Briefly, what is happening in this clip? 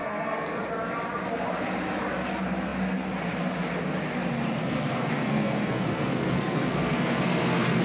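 A pack of DIRT Big Block Modified dirt-track race cars, their big-block V8 engines running hard together at racing speed.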